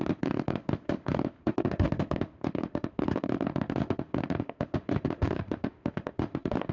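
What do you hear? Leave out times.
Daytime fireworks.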